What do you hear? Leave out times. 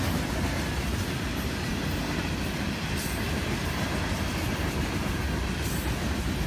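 Freight train of mixed cars rolling steadily past.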